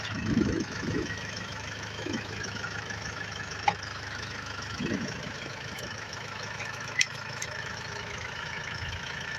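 Tractor engine idling steadily, with two sharp clicks about three and a half and seven seconds in.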